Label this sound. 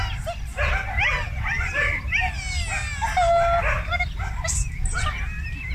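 dog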